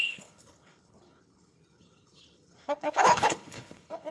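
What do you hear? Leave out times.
Aseel gamefowl clucking in short runs of low calls.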